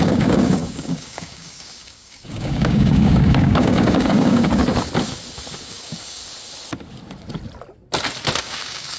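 Something brittle being crushed and broken: two long stretches of dense crackling and crunching, each lasting a couple of seconds, then a short sharp crack near the end.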